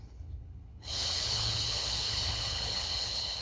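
A woman's long, loud, hissing exhale lasting about three seconds, starting about half a second in, after a fainter inhale: the Pilates breath that goes with curling up into a chest lift.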